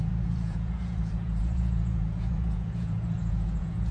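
Steady low drone of a motor on a neighbour's equipment, running evenly without change.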